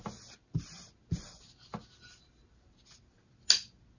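Short, separate scratchy scrapes and taps of a knife and sharpening gear being handled, about six in all with quiet between them, the sharpest near the end.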